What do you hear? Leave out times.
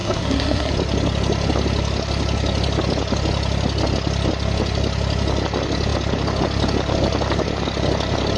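Diesel engine of an abra water taxi running steadily under way, a constant low drone, with water rushing and splashing along the hull.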